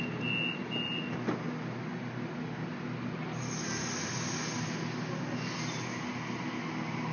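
Sydney Trains Waratah electric train's door-closing warning: a quick run of high beeps that stops about a second in, over the train's steady low electric hum as it departs. A burst of air hiss sounds about three and a half seconds in.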